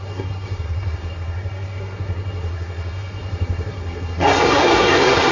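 Diesel freight locomotive's air horn sounding suddenly about four seconds in, loud and held, over a low steady rumble.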